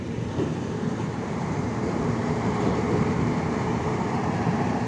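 Tractor-mounted maize harvester running in a standing maize crop: the tractor engine and the harvester's cutting and crushing gear make a steady mechanical noise that grows louder over the first couple of seconds, then holds.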